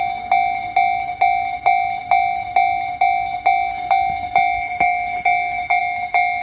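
Japanese railway level-crossing warning bell ringing steadily, about two dings a second, each ding fading before the next. It is the sign that the crossing is closed for an approaching train.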